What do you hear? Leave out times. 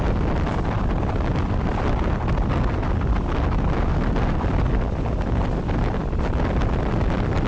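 Strong wind buffeting the microphone: a loud, steady rumbling rush over moving sea air.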